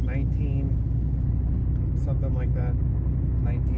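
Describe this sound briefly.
Steady low rumble heard inside the cabin of a 2001 Saab 9-5 Aero, the car's engine and tyres running on the road during a mountain descent.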